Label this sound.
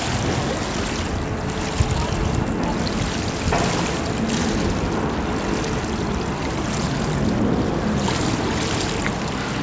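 water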